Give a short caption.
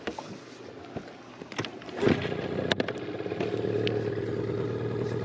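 A few knocks and clatter.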